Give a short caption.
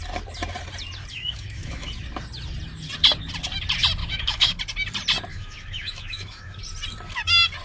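A group of zebra finches calling: many short, repeated nasal beeps and chirps overlapping.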